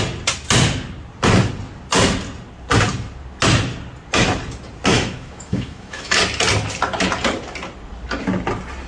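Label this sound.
hammer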